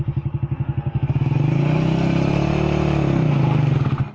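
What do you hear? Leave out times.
Motorcycle engine revving again and again, its pitch rising and falling.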